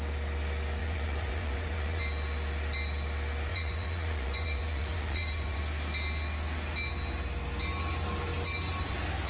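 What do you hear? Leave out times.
Diesel locomotive, an LIRR EMD DE30AC with its 12-cylinder EMD 710 engine, running with a steady deep rumble as it pulls its train out of the platform.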